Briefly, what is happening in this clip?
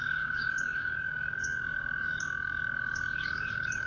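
Chorus of frogs calling in a marsh.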